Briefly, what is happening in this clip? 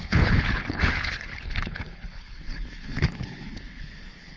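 Seawater splashing and sloshing around a foam soft-top surfboard moving through small surf, heard right at the water's surface.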